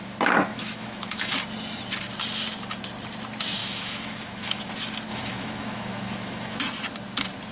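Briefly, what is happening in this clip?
Light handling sounds on a worktable: a few short knocks and taps.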